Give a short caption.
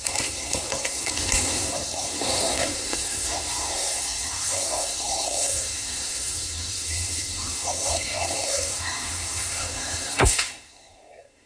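Spotted dove cooing in three short phrases.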